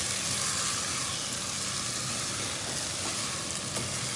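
Potatoes and carrots sizzling in ghee and masala in a cooking pot while a wooden spoon stirs them: a steady frying hiss. The ghee has separated from the masala, the sign that it is well fried.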